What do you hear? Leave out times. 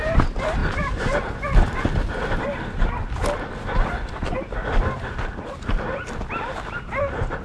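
Hunting dogs giving tongue on a hare hunt, yelping and barking over and over in quick short cries. Underneath is the scuff and rustle of footsteps through dry brush.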